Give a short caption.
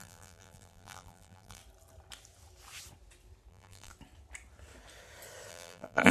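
Close-up chewing and mouth sounds of people eating mutton biryani with their hands: soft crunches, smacks and small clicks throughout.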